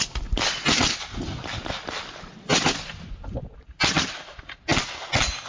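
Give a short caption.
A shot-timer start beep.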